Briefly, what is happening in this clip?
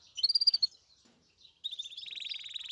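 Male domestic canary singing in phrases of rapid high trills and rolls, broken by short pauses.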